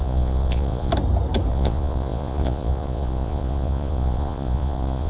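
A handful of short, sharp metallic clicks in the first half, from a ring terminal and nut being worked onto the battery's positive post by hand. A steady low rumble underlies everything.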